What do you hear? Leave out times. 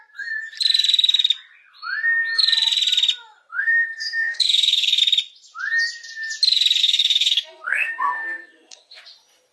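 Female prenjak (prinia) calling its rapid rattling 'ngetir' call.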